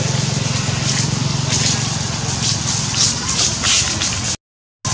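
Rustling and crackling of dry leaves and twigs as someone moves through undergrowth, over a steady low hum. The sound cuts out for about half a second near the end.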